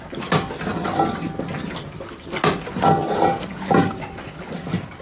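A metal fork clanking against a large aluminium pot while boiled bones are lifted out of bone broth, with the broth splashing. There are four sharp clinks, each with a short metallic ring; the loudest comes about two seconds in.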